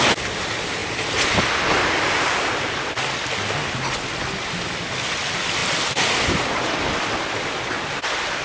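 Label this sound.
ocean waves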